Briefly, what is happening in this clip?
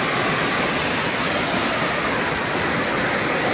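Spray fountain jets splashing steadily into a pond, a constant rush of falling water.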